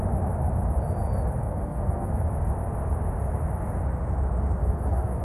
Late night at the city edge
Dark and atmospheric trains, insects and distant traffic at the rural edge of Prague.